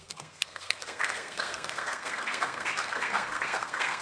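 Audience applauding. It starts as scattered claps and builds to full, steady applause about a second in.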